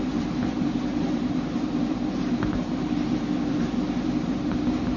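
A pen scratching as it writes, over a steady low electrical hum.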